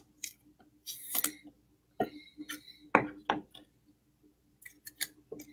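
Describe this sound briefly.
Baseball trading cards being handled.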